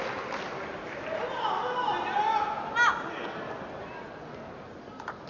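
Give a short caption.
Table tennis rally.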